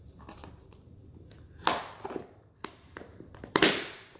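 Plastic bento lunch box lid being set on and pressed shut: several sharp plastic clicks and knocks, the loudest near the end.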